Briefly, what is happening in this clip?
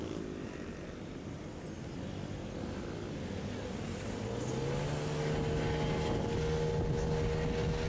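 Road and wind noise from a moving vehicle.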